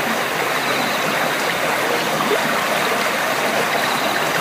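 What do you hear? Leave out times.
Steady rushing of a flowing stream, with a faint high tone that comes and goes.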